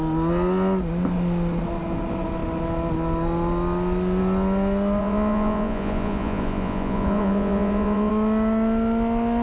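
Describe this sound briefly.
Yamaha FZ6 Fazer's 600 cc inline-four engine heard from the rider's seat while riding.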